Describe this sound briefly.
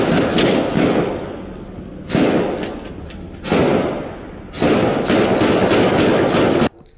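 Gunshots picked up by a Ring doorbell camera's microphone, thin-sounding with the top end cut off.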